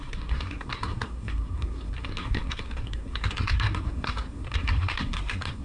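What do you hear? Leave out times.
Computer keyboard being typed on, keystrokes clicking in quick runs separated by short pauses.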